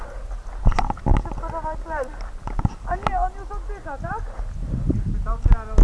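Several sharp knocks and clatters of diving equipment being handled on the ground, the loudest about half a second in and just before the end, with voices calling in between.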